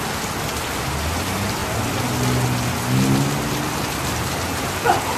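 Steady rain falling on grass, leaves and pavement, an even hiss throughout. A faint low hum rises under it from about one to three and a half seconds in, and there is one short sharp tap about five seconds in.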